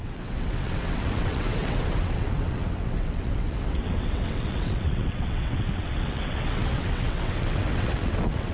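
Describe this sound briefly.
Surf breaking and washing around at a reef edge, a steady loud rush of waves with swells in loudness as sets come through, and wind buffeting the microphone.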